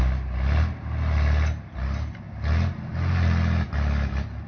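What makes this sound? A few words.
tractor engine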